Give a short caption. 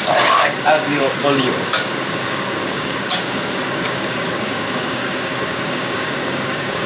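Slotted metal spatula stirring and tossing spaghetti in a stainless steel pot, with scattered scrapes and clinks of metal on the pot over a steady sizzle of the pasta in hot oil.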